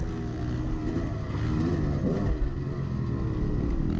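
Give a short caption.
Yamaha dirt bike engine heard up close from the rider's position, its pitch rising and falling over and over as the throttle opens and closes while riding a trail.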